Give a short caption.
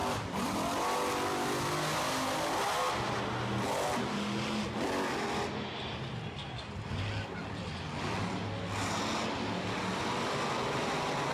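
Monster truck engines, supercharged big-block V8s, running loud and revving up and down as the trucks drive and jump.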